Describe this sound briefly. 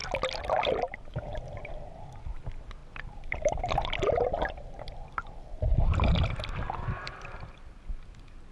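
Muffled sloshing, gurgling and bubbling of water around a camera moved underwater and up to the surface, in irregular swells with scattered clicks.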